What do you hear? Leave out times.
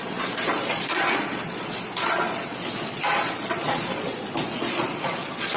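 Metal chips and swarf being brushed and scraped off a stopped lathe into its chip tray: irregular clinks and scrapes of metal on metal.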